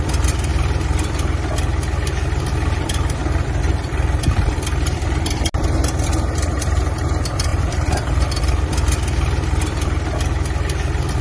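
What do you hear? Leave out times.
Tractor engine running steadily while pulling a nine-row seed-cum-fertilizer drill through tilled soil.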